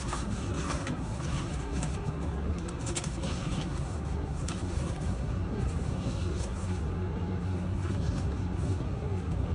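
Paper pages of a handmade junk journal being turned by hand: short rustles and flicks every second or so, over a steady low hum.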